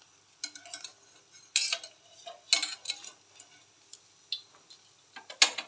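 Wire spider skimmer and tongs clinking against a stainless-steel frying pan as fried pieces are lifted from the oil: a handful of short, sharp metal clicks, the loudest about five and a half seconds in.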